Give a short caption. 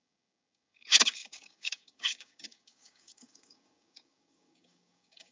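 Black card stock being handled, scored and cut on a paper trimmer: crisp scrapes, snaps and rustles.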